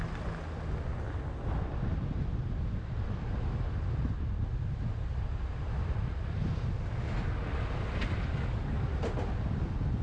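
Car driving: a steady road and engine rumble with wind buffeting the microphone.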